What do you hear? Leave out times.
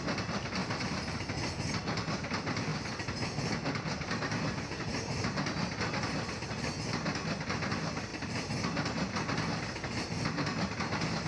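Passenger express train running through a station at speed: wheels clicking over rail joints as it approaches.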